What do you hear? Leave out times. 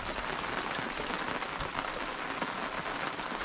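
Steady rain falling, with a constant patter of drops.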